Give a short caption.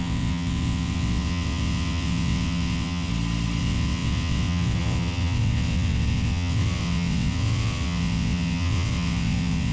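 Dodge Ram pickup's engine idling just after a cold start on new spark plugs.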